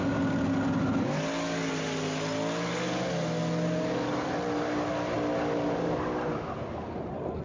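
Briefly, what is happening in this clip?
Drag-race car engines running loud at the strip.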